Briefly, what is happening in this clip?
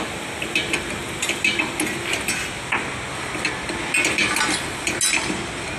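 Irregular metallic clinks and taps of hand tools and metal parts being handled during repair work, in short scattered clusters.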